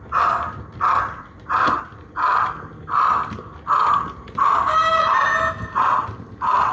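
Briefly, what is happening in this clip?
Steam locomotive sound from a DCC sound decoder in a model of Southern Merchant Navy class 35004.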